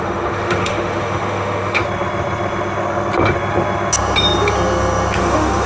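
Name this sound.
stand mixer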